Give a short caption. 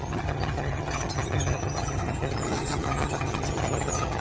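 Komatsu D31P crawler bulldozer's diesel engine running steadily as it works soil, with frequent short squeaks and clicks from its steel tracks.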